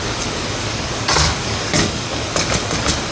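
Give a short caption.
Irregular light metallic clicks and clinks as a saw chain and a steel T-handle wrench are handled against a metal workbench while the bar and chain are fitted to a Stihl MS 193 chainsaw.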